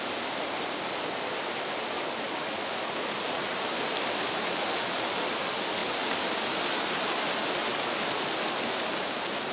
Wind blowing through cottonwood trees on a hot June day in a canyon in Grand Staircase/Escalante National Monument, Utah. This recording is a combination of three recordings I made with a Tascam DR-40. I cut out any mic noise and removed some of the lower frequencies to reduce mic noise. You can hear the leaves clattering together pretty well, and no cars or airplane noise.
ambience, breeze, canyon, cottonwoods, desert, field-recording, nature, trees, weather, wind